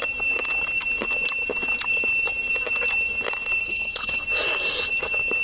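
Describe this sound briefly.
Close-up eating sounds of grilled pork ribs torn and chewed by hand.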